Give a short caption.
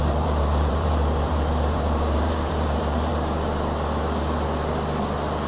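Indian Railways LHB air-conditioned passenger coaches rolling slowly past: a steady low hum over a constant rumble, slowly getting quieter.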